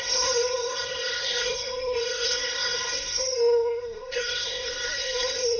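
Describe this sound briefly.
Circular saw blade bowed at its edge with a viola bow, singing a steady high tone with overtones as the blade is driven into one of its resonant vibration modes. The raspy scrape of the bow hair comes and goes over about four strokes, and the tone rings on between them.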